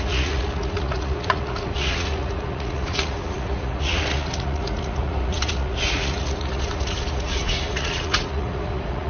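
Small plastic switch modules and their wiring harness being handled on bubble wrap: scattered rustles and crinkles and three sharp clicks over a steady hum.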